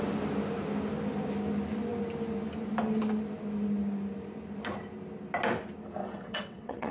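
Hum of woodworking machinery fading away as it runs down, followed by a series of sharp knocks and clicks of small wooden pieces being handled on the machine table, the loudest about five and a half seconds in.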